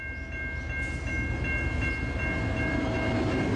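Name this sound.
train horn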